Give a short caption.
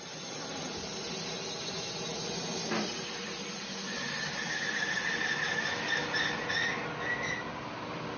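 Band sawmill blade cutting through a box elder log.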